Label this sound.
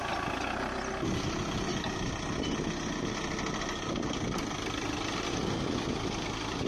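tractor engine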